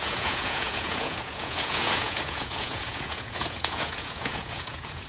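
Cosmetics packaging crinkling and rustling as it is handled and opened by hand, with a few sharper clicks.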